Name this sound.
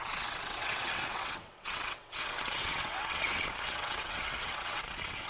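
machinery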